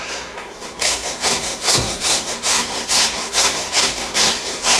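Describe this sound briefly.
Potatoes being grated on a handheld stainless-steel grater into a steel bowl.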